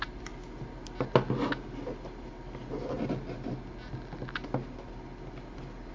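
Scattered light clicks and taps with some rubbing as hands handle and pry at the plastic case of a small portable thermal printer, trying to lift its stuck lid by the side release tabs.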